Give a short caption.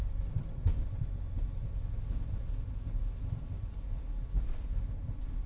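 Low, steady rumble of an airliner rolling out on the runway after touchdown, heard from inside the cockpit, slowly easing as the aircraft decelerates under braking.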